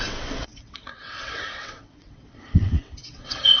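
Printed PETG parts being rubbed and scraped off a glass build plate, stopping abruptly under a second in. Then low room tone with one short low thump near three seconds in.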